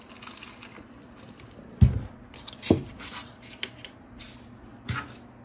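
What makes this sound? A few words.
packaging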